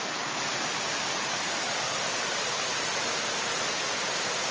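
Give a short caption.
Steady rush of flowing river water: an even hiss that holds at one level throughout.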